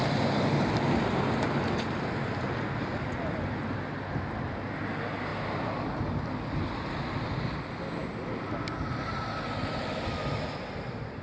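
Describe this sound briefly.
Steady rushing outdoor noise.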